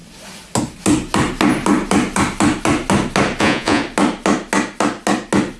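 Hammer tapping on a wooden board, about four quick blows a second, some twenty in all, starting about half a second in and stopping a second before the end.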